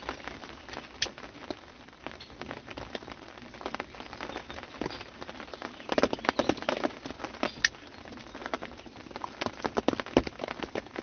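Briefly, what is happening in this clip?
Raindrops pattering on a fishing umbrella's canopy.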